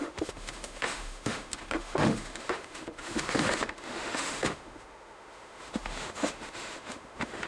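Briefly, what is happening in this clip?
Irregular rustling, crunching and knocks as a backpack and camping gear are handled and moved about in snow, with footsteps crunching in the snow.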